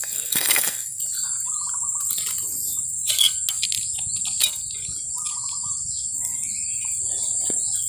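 A steady high insect drone with two short bird trills, about a second and four seconds in. It is broken by a burst of rustling near the start and a few sharp clicks from handling in the grass, the loudest of them around the middle.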